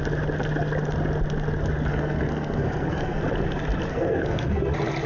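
Underwater gurgling of a scuba diver's exhaled bubbles from the regulator, over a steady low hum.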